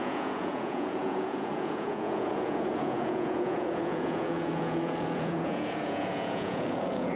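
A pack of dirt-track racing pickup trucks running hard around the oval, their engines blending into one loud, steady drone.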